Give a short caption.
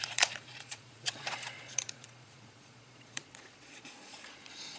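Paper sticker sheets rustling and stickers being peeled and pressed onto a planner page.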